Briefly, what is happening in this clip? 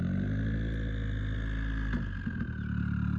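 Car engine with a loud exhaust running.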